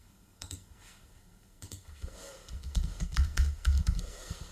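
Typing on a computer keyboard: a few isolated key clicks, then a quick run of keystrokes about halfway through.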